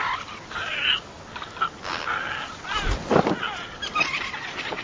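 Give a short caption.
Sound-designed calls of hatchling azhdarchid pterosaurs.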